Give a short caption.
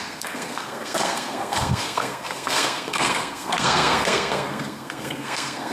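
Irregular scuffs, clicks and rustles of a person walking and moving a handheld camera around.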